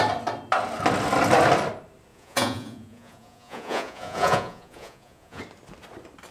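Work table top being dragged and shifted on its sawhorses: a couple of seconds of scraping, a sharp knock about two and a half seconds in, then scattered lighter knocks and rubbing.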